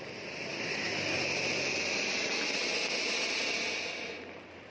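Ground fountain firework hissing as it sprays a column of sparks, swelling over the first couple of seconds and dying down near the end.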